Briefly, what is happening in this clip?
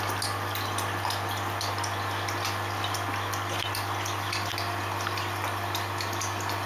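Aquarium running.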